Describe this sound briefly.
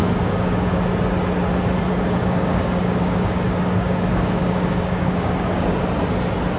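Steady rushing background noise with a constant low hum, unchanging throughout, like a building's air handling or machinery in a large hall.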